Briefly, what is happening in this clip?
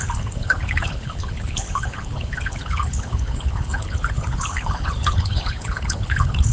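A small creek babbling faintly: a steady trickle of many small plinks and splashes, with a low rumble underneath.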